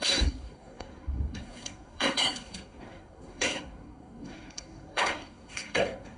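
Dishes and cutlery being handled, giving a handful of separate sharp clinks and knocks a second or so apart, one of them ringing briefly.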